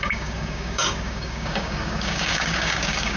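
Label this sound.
spoon and glass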